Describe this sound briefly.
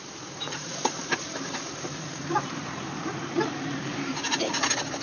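A spatula stirring and scraping a thick mash around a pan as it sizzles while frying. The scraping comes in bouts over a steady hiss of frying.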